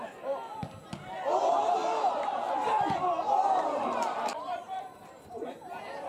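Spectators and players shouting together as the ball is scrambled around the goalmouth. The shouting rises suddenly about one and a half seconds in and dies away after about five seconds, with a couple of dull thuds of the ball being kicked.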